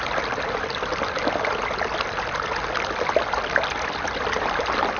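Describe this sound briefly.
Small stream of water running over stones, a steady babbling trickle with many tiny splashes and no pauses.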